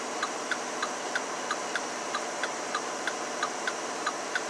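Steady engine and road noise inside a loaded Mack Anthem semi-truck's cab, with a light, even ticking of about five ticks a second.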